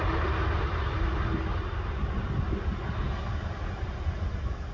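Jet engines of an Airbus A330 freighter on its landing rollout, a broad steady rumble that slowly fades, with a low fluttering rumble of wind on the microphone underneath.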